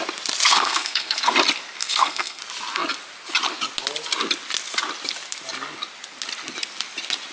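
Footsteps in rubber boots crunching through dry grass and brush on a hillside, about two steps a second, louder at first and fading after about three seconds, with a single sharp click near the middle.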